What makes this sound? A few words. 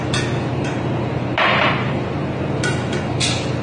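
spoon in saucepan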